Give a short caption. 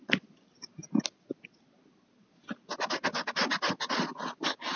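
Wooden pencil sketching on sketchbook paper.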